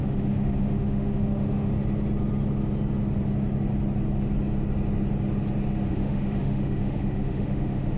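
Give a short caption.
MAN Lion's City A20 NL city bus's rear-mounted diesel engine and drivetrain running under way, heard from inside the passenger cabin along with road noise and rattles.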